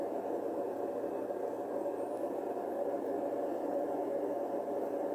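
Steady background noise with a faint hum, at an unchanging level and with no distinct event: room tone under the commentary microphone.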